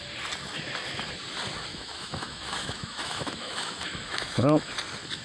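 Footsteps walking over dry, sparse grass and dusty ground, heard as an uneven run of small soft crackles and scuffs.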